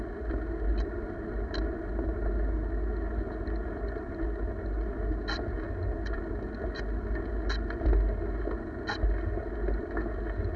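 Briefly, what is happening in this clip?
Wind rumble on the microphone and rolling noise of a ride along a paved trail, with a faint steady hum.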